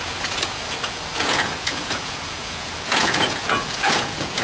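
Old pickup truck's steel cab door being worked loose from the cab by hand: a handful of separate metal scrapes and clunks a second or so apart, some with a brief squeak.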